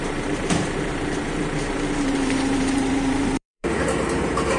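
Diesel engine of an MST backhoe loader running steadily, with a short knock about half a second in. The sound drops out briefly at a cut about three and a half seconds in, then a steady engine hum carries on.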